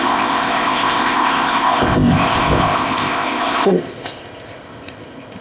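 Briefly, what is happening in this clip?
Arçelik front-loading washing machine's water inlet filling.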